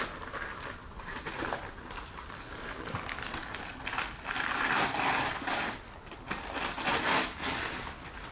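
Wrapping paper being torn and crumpled by hand as a present is unwrapped, in a series of uneven rips, the loudest about halfway through.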